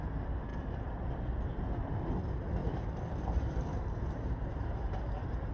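Steady city traffic noise with a low rumble from a road beside a busy pedestrian walkway, fading out just before the end.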